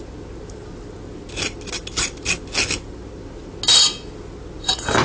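Metal spoon scraping against stainless steel cookware as cooked orzo is scraped into a steel mixing bowl and stirred: a run of short scrapes starting about a second in, one louder scrape about three and a half seconds in, and more scraping near the end. It is a terrible scraping noise.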